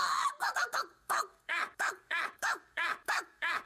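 A performer's voice giving a string of about a dozen short, pitched animal-like calls, roughly three a second, the first one longer.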